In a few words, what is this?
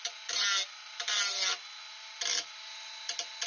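rotary tool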